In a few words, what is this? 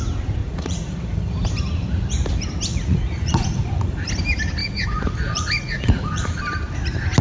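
bird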